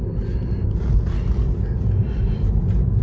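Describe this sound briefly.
Steady low road and tyre rumble heard inside the cabin of a Tesla electric car driving along a street at about 25 mph, with no engine note.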